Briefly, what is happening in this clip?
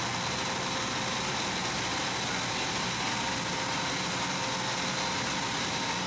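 Fishing boat's engine running steadily under way, heard from inside the cabin: a constant low drone with an even rushing noise over it.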